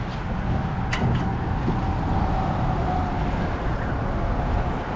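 Road traffic: a low rumble that grows over the first couple of seconds, with a faint steady whine through the middle.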